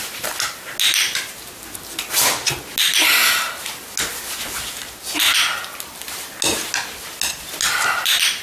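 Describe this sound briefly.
A dog moving about on a small board during trick training.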